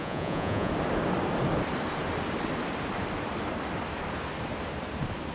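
Steady rushing of a mountain river flowing over rocks, easing slightly about two seconds in.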